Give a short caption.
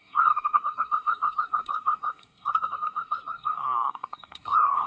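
Turtledove calling: a fast rattling trill.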